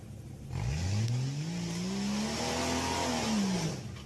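4x4 SUV engine revving hard on a steep rock climb. It starts about a second in, rises in pitch for about two seconds, then falls away and drops off near the end as the vehicle tips over backward, with a loud hiss running alongside.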